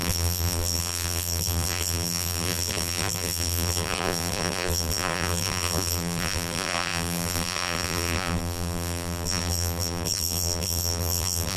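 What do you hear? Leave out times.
Light jingling with scattered clicks and rattles as a cat plays with its toys, batting a feather wand toy and a plastic tray of fish-shaped toys.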